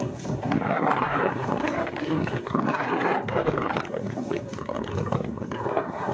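Wind buffeting the microphone on a moving motorcycle: a rough, gusting rush of noise that swells and dips throughout.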